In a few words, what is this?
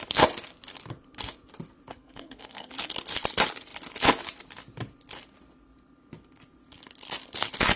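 foil wrapper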